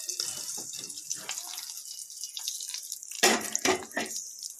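Hot cumin-and-red-chilli tempering oil sizzling on cold yogurt raita, the hiss dying away within the first half second. A few sharp knocks from a steel spoon against the steel bowl follow from about three and a half seconds in.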